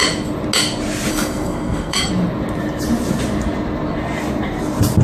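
Glass mixing bowl and spatula clinking against a stainless steel mixing bowl as batter is poured and scraped out: a few sharp clinks, then a loud low thump and rumble near the end.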